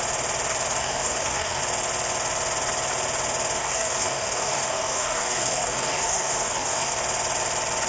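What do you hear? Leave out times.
Film projector running: a steady mechanical whir with a fast, even flutter underneath and a hiss over it.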